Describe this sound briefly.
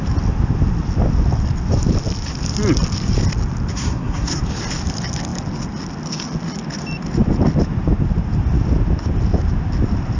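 Stones and sand being scraped and shifted by a gloved hand probing with a handheld metal-detecting pinpointer, over a loud low rumble.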